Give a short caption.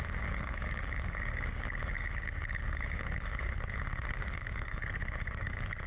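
Single-engine propeller aircraft in flight: steady engine and propeller drone with wind rushing over an externally mounted camera.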